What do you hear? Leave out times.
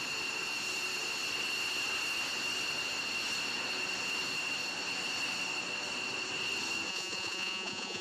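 F-16 fighter jet engines running on the ground, a steady high-pitched whine with higher overtones over a constant rushing roar.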